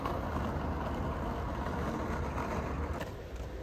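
Skateboard wheels rolling, a steady rumble that softens about three seconds in.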